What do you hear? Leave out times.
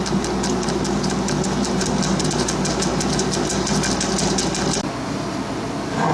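Butter, brown sugar and cream melting in a saucepan on a hob, crackling with quick, irregular pops that grow denser and louder, over a low steady hum.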